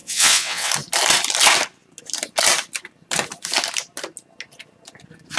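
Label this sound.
foil wrapper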